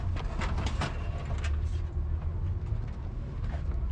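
A vehicle driving, with a steady low rumble of engine and road, and several sharp knocks or rattles in the first two seconds.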